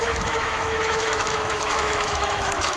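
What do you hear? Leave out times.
Lectric e-bike's hub motor whining steadily under power.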